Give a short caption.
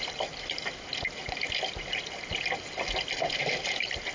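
Water gurgling and splashing along the hull of a paddled racing canoe moving at speed, with many small irregular splashes.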